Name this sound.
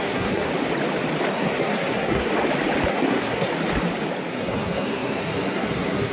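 stream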